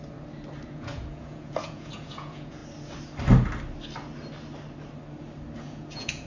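Spoon knocking and scraping against a metal mini-muffin tin while batter is dropped into paper liners: a few faint clicks, with one louder knock about halfway through.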